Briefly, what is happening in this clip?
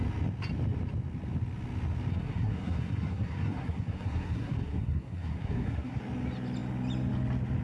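Yanmar VIO27-3 mini excavator's three-cylinder diesel engine running steadily while the machine digs, with gusts of wind rumbling on the microphone and drowning the engine note for long stretches.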